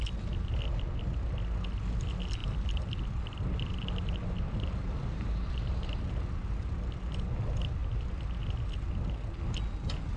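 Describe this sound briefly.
Riding a bicycle through city streets: a steady low rumble of wind and road noise on the microphone.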